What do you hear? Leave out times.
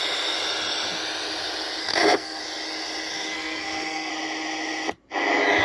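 Unitra RE-125 radio alarm clock's speaker hissing with static between stations.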